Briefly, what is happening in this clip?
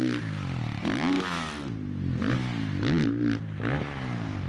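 Gas Gas factory four-stroke single-cylinder motocross bike being ridden hard around a dirt track, its engine revving up and falling away again and again as the rider accelerates, jumps and backs off for corners.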